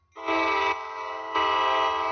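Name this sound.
train horn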